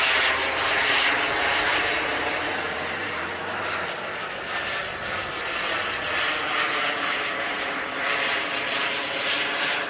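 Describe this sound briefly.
Turbine engine of a radio-controlled model jet flying past overhead: a steady rushing whine.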